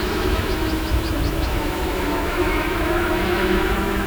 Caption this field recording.
600cc practice ... odd numbers ... Bob Smith Spring Cup ... Olivers Mount ... Scarborough ... open lavalier mics clipped to sandwich box ...